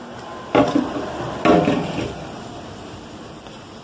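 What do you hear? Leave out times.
Two knocks as a small plastic drone and its remote controller are set down on a glass tabletop.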